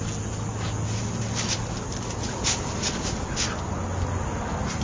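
Two pit bulls nosing through a dense shrub after a lizard: a scatter of short, hissy sniffs and brushes against the leaves, about seven of them, starting about one and a half seconds in.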